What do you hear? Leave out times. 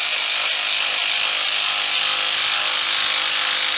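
DeWalt Atomic compact 1/2-inch brushless impact wrench on high, hammering steadily as it drives a 10-inch lag bolt into a wooden beam on a 2.0 Ah battery.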